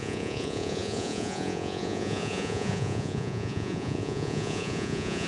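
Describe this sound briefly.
Small motorbike and scooter engines running as a group of riders pulls away, engine pitch rising and falling.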